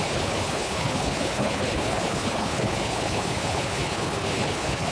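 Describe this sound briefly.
Steady, even hiss of background noise with faint, indistinct voices murmuring under it.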